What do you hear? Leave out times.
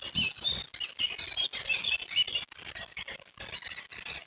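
Many small birds chirping and twittering in woodland, over a steady crackle of quick clicks, with a couple of soft low thumps.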